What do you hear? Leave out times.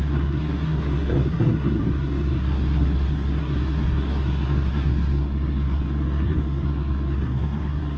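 Volvo ECR58D mini excavator's diesel engine running steadily as it digs, its hum wavering a little as the hydraulics work.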